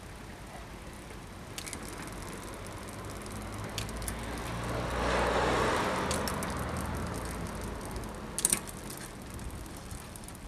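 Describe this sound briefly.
Intermittent metallic clicks and rattles from a bicycle drivetrain being worked on: a Shimano Deore rear derailleur being adjusted with a hex key, with the chain and cassette.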